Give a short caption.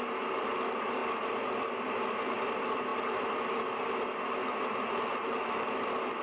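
Bathroom exhaust fan running steadily: an even rush of air with a constant hum at a few fixed pitches, unchanging throughout.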